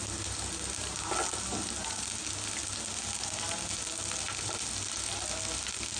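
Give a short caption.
Sliced onions dropped into hot oil in a kadai.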